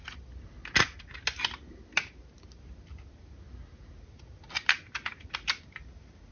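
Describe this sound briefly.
Die-cast toy cars being handled, with scattered small clicks and clinks of metal and plastic.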